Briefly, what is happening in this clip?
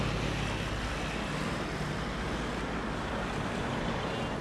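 Jet airliner engines: an AirAsia Airbus A320 passes low over the runway on landing.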